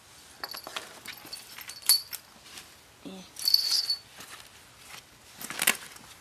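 Small metal chain on a fabric pet carrier jingling and clicking in short jangles, with rustling and handling knocks as the carrier is moved. A sharp knock comes about five and a half seconds in.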